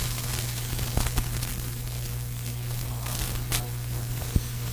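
Steady low mains hum and tape hiss from an old reel-to-reel recording, with faint clicks about a second in and again near four seconds, and a faint snatch of voice around three seconds in.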